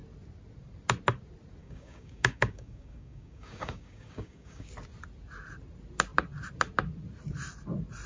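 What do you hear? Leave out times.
Buttons on a TopCNC TC55H CNC controller's keypad being pressed one at a time.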